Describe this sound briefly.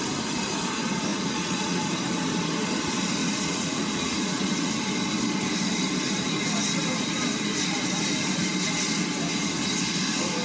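BR Standard Class 9F steam locomotive close by, with a steady hiss of steam escaping from around its cylinders.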